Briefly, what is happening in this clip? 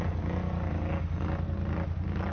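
ATV engine running steadily under load.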